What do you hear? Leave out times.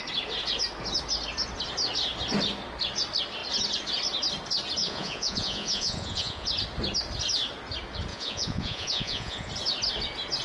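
Dense, fast high-pitched bird chirping that runs on without a break.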